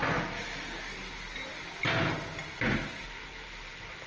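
Spatula and plate knocking and scraping against a metal cooking pot as sautéed vegetables are tipped back in: a few short knocks, then a longer scrape near the end.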